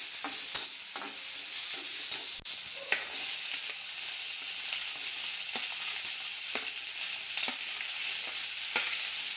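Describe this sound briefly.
Chopped onion, curry leaves and green chilli sizzling in hot oil in a kadai, stirred with a metal spatula that scrapes and taps against the pan.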